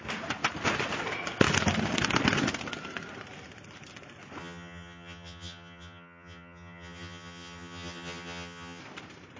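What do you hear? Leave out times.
Domestic pigeons cooing, with repeated bursts of wing flapping as the flock comes out of the loft.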